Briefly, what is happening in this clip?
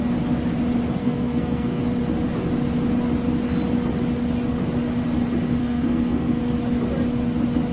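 Passenger ferry's engines running, a steady drone with a constant low hum over a rumble.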